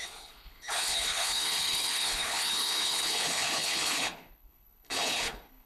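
Cordless drill driving a screw through the wooden outer rail into the hull. The motor whines in one long run of about three and a half seconds, its pitch sagging briefly twice as it loads up. A short final burst about four and a half seconds in seats the screw.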